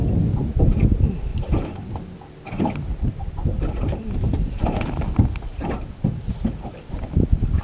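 Wind buffeting the microphone over small waves slapping and lapping against the hull of a flat-bottomed jon boat, in irregular splashes and knocks. It eases off briefly a little before the middle.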